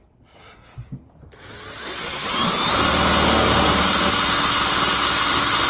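Makita cordless drill boring through a car's metal boot lid. It starts about a second in, builds up over about a second, then runs steadily.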